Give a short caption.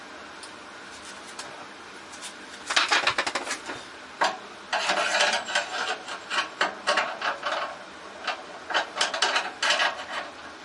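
Metal clinks, taps and rattles of hand tools and fittings against a bandsaw's steel base while a wheel kit is fitted, coming in irregular clusters of quick clicks with pauses between.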